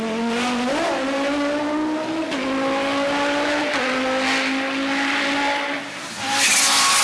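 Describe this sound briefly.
Audi Quattro hillclimb race car at full throttle. The engine note climbs and drops again and again as the driver changes gear in quick succession.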